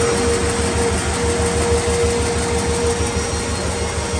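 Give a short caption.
Subaru Impreza WRX (GDA) turbocharged 2.0-litre flat-four idling steadily through an aftermarket Kakimoto muffler, an even low pulsing with a steady hum over it.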